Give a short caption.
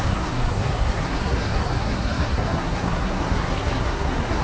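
Steady rushing of a river in the background, with small birds calling faintly.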